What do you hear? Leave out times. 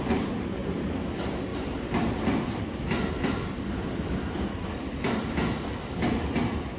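Electric train running past at close range.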